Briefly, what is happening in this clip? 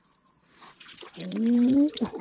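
A man's voice giving two short wordless exclamations, the first falling in pitch.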